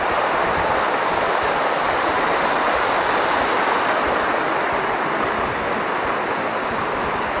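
Mountain waterfall, its falling water making a loud, steady rushing noise with no breaks.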